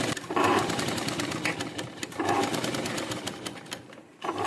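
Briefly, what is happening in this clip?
Sewing machine stitching a seam to join a kurti's lining, running in several bursts with short stops.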